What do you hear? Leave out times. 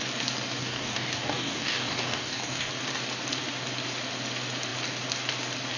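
Cut okra and onion sizzling in oil in a pan.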